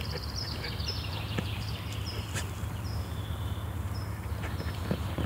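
Young Mongolian Bankhar dog digging in sandy forest soil, her front paws giving a few faint scratches and scrapes, the sharpest about one and a half and two and a half seconds in and again near the end. A small bird repeats a short high chirp every half second or so behind it.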